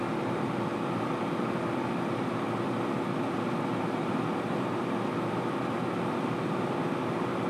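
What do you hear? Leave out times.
Steady hum and whir of a series 485 electric train's onboard equipment, such as its air conditioning, heard inside the passenger car while the train stands at a station, with one constant low tone under the noise.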